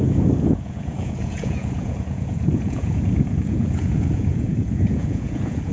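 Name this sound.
wind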